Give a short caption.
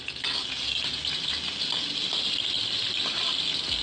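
Smashed garlic cloves sizzling in hot oil in a metal wok: a steady frying hiss, with a metal spatula scraping and tapping the wok now and then as the garlic is stir-fried until fragrant.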